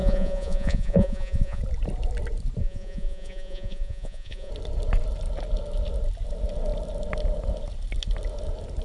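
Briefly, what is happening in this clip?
Muffled underwater audio from a submerged action camera.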